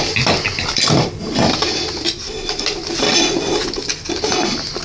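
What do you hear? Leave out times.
A flexible rubbery hose being forced by hand into a clear plastic vacuum cleaner head housing: irregular plastic clicks, knocks and scraping.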